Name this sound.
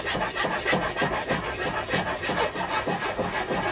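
file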